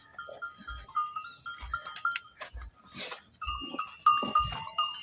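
Bells on a crowded herd of goats clinking irregularly in a pen, with soft footsteps about once a second.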